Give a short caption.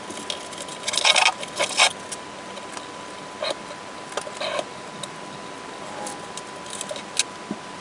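Hands working cables and small plastic parts on a CNC frame: scattered clicks, taps and rustles, with a couple of louder clatters, over a faint steady high tone.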